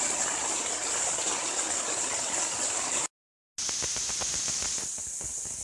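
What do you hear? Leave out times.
Heavy rain falling on a dome tent, heard from inside: a steady, dense hiss of noise.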